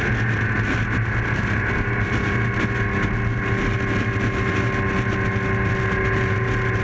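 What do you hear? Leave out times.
BMW K1600 GT police motorcycle's inline-six engine running steadily at cruising speed, its engine note holding nearly level over a constant rush of wind and road noise.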